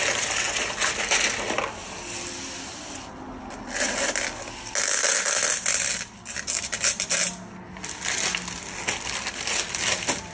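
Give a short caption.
Small pieces of crushed glass being spread and pushed around by hand on a glass pane: a continual patter of little clinks and scrapes.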